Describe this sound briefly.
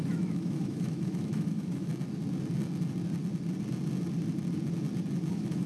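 Steady low rumble of engine and airflow noise in the cabin of a Boeing 777-200 climbing after takeoff.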